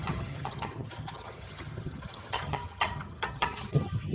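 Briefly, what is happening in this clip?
Clicks, clanks and knocks of a hand-operated bench sheet-metal bending brake as a galvanized steel sheet is clamped and folded.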